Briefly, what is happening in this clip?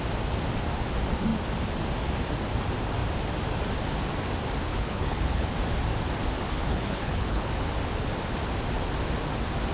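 Steady, even hiss of outdoor night ambience, with no distinct thunderclap.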